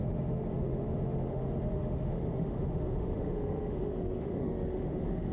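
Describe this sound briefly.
Double-decker bus's diesel engine and road noise from the back seat of the lower deck while under way at speed: a steady drone with a few held engine tones and a faint high whine.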